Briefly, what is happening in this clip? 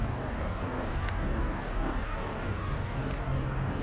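Steady, loud rumbling background noise, with a few light crinkles of a paper burger wrapper being handled while eating.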